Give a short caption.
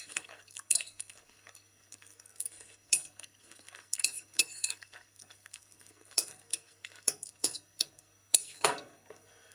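Metal fork clinking and scraping on a ceramic dinner plate while eating, in irregular taps.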